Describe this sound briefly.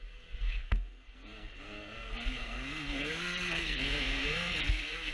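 Motocross dirt bike engine under way on a dirt track.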